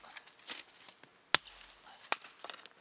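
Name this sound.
firewood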